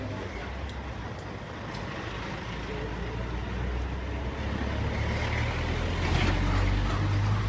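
A heavy road vehicle's engine rumbling as it draws closer, growing louder and loudest about six and a half seconds in. A steady high whine joins it near the end.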